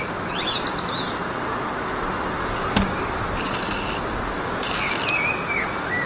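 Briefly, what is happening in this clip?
Electric freight locomotive hauling a long train of hopper wagons, approaching.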